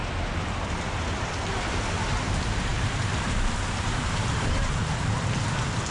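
Steady rain falling and pattering on surfaces, with a low rumble underneath.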